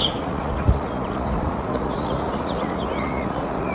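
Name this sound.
bird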